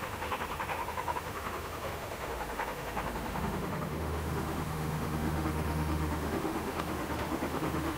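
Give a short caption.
Steam locomotive working in the distance, heard faintly as a rapid run of exhaust beats.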